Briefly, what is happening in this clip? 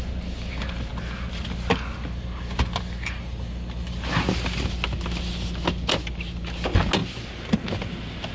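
Car's engine and tyre noise heard from inside the cabin: a steady low rumble as the car moves slowly up to the wash bay, with scattered sharp clicks and knocks.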